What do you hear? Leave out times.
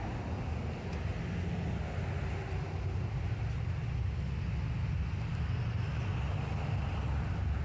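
Steady low rumble of road traffic outdoors, with no single event standing out.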